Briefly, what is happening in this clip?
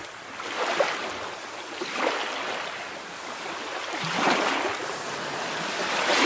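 Sea water washing into a rock pool on a rocky shore: small waves surge in and drain back between the stones.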